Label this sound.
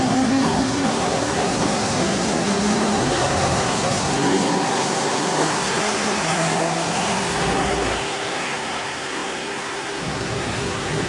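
car engine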